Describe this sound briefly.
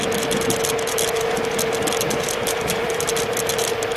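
Xplorer Ambassador electric scooter riding over street pavement.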